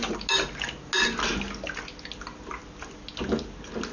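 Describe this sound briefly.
Raw chicken wings being stirred and turned in a wet marinade in a glass bowl: squelching of the meat and a metal utensil clinking against the glass at irregular intervals.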